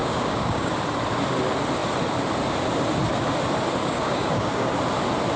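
Rough sea surf: a steady wash of breaking waves, with wind.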